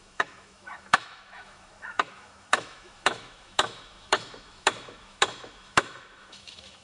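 Hammer driving nails into a wooden roof frame: about a dozen sharp strikes, spaced irregularly at first, then steady at about two a second, stopping about six seconds in.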